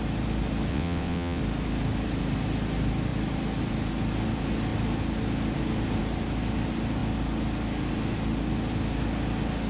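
Wake boat under way: its inboard engine drones steadily beneath the loud rush of churning wake water and air.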